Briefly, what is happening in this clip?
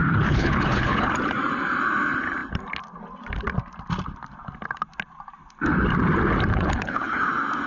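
Scuba diver's regulator underwater: gurgling bubbles of exhaled breath.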